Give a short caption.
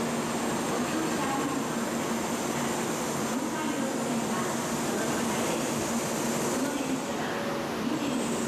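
A 700 series Shinkansen standing at the platform, its equipment running with a steady hum.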